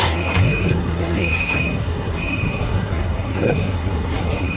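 Hospital equipment alarm beeping: a single high tone repeating about once a second. A short knock sounds just under half a second in.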